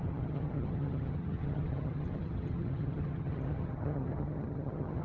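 Wind rushing and buffeting on the microphone of a moving scooter: a loud, steady low rumble with no breaks.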